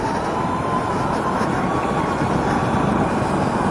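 Electric go-kart driving at speed: a thin electric motor whine that rises in pitch over the first second and then holds steady, over rough wind buffeting on the onboard microphone.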